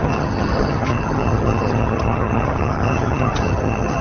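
Crickets chirping, a steady run of short evenly spaced chirps, over a low rumble.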